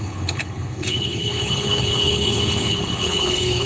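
A steady low mechanical hum with a thin high whine joining about a second in, and a couple of light clicks from fingers handling a phone's metal middle frame.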